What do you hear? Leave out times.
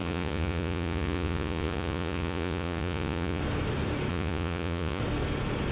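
Diesel engine of a 6x6 rollback tow truck idling steadily.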